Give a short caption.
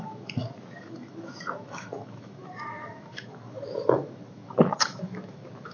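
Two people chewing mouthfuls of food close to the microphone, with scattered small clicks and mouth noises.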